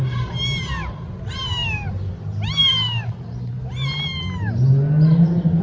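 Newborn kittens mewing as their mother licks them: about six high-pitched cries, roughly one a second, each falling in pitch. Under them runs a low hum that rises in pitch near the end.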